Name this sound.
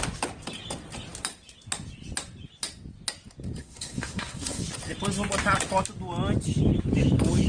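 hammer and chisel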